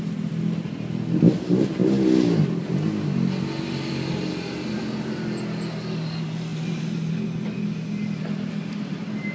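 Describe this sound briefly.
Rally car engines passing one after another at parade pace, revving up and falling away.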